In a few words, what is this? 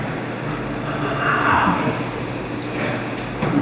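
room tone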